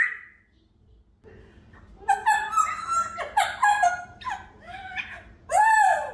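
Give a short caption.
African grey parrot vocalizing.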